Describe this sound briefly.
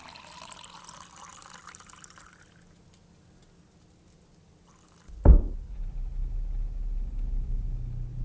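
Pressure cooker's weight valve venting steam.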